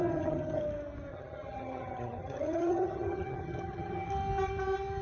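Air-raid siren sounding an alert. Its steady tone sags slowly in pitch over about three seconds, then rises back and holds steady again.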